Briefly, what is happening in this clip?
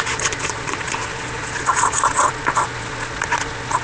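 Hands crinkling and pressing a sheet of white paper over a plastic cup, in scattered bursts of rustling.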